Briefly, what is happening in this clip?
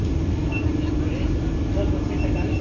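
Steady low rumble and hum inside a Vande Bharat Express chair-car coach.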